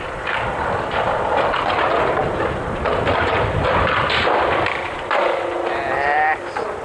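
Skateboards rolling on paving with a run of clacks and knocks as boards pop onto and grind along a stone ledge, the loudest knock about five seconds in. Near the end a person lets out a short, wavering high call.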